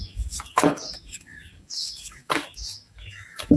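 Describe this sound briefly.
Tarot cards being shuffled by hand and dealt onto a cloth-covered table.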